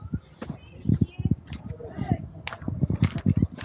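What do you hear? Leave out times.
Footsteps on stone and rubble with camera handling knocks, a steady run of irregular steps and thumps.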